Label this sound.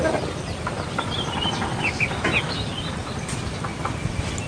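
sunbird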